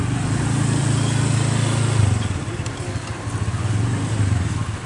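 Diesel-electric locomotive engine running with a deep, steady throb as the train rolls slowly in. It swells about one and a half seconds in and again near the end.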